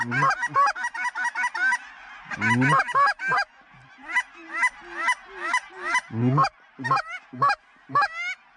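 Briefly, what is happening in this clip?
A large flock of geese honking: many overlapping, repeated calls that each rise sharply in pitch, coming in waves with short lulls.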